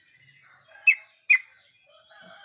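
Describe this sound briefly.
Yellow-vented bulbul giving short, sharp call notes.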